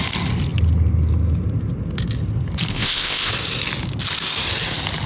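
Broken shells and beach pebbles crunching and rattling as a hand digs through them: a short spell at the start, then a longer, louder one from about three seconds in.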